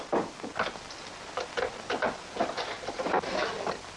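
Small clicks and knocks of a key turning in a wooden desk drawer's lock and the drawer being pulled open, with a sharper knock near the end.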